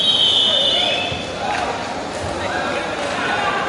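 A referee's whistle blown once at the start, a single high tone held for just over a second and dropping slightly at the end, over the steady chatter and shouts of a crowd in an indoor sports hall.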